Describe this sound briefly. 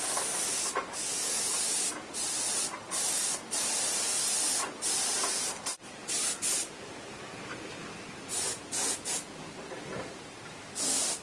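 Airbrush spraying paint in a series of hisses, started and stopped with the trigger.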